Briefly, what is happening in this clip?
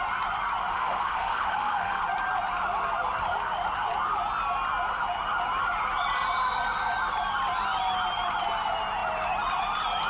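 Several police car sirens sounding at once, their wailing tones rising and falling out of step with each other.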